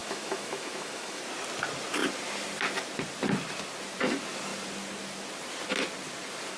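Scattered light taps and knocks from hands handling craft materials on a cutting mat: a plastic glue bottle set down, and paper and lace being pressed and pulled. The sharpest knock comes about two and a half seconds in, another about five and a half seconds in.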